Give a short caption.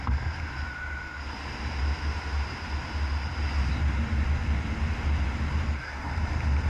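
Wind buffeting the microphone of a skydiver's camera during descent: a rumbling, gusting wind noise that swells and fades, with a thin wavering whistle that comes and goes.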